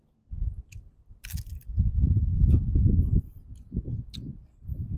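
Close-up chewing of crisp raw young green mango: sharp crunches about a second in and again shortly after, then a stretch of loud, dense chewing.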